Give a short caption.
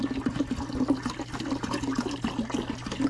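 Water pouring from a plastic bottle into the empty plastic reservoir of a countertop ice maker.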